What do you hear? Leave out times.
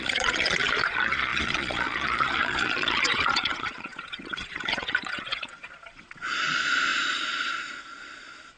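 Scuba diver breathing through a regulator underwater.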